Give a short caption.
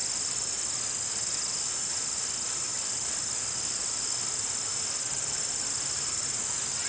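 Steady, high-pitched chorus of night insects, unbroken throughout.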